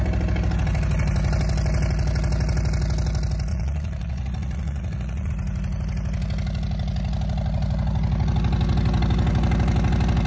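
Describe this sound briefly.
Harley-Davidson V-twin engine idling steadily through Vance & Hines Eliminator 400 slip-on mufflers, a loud, low exhaust rumble.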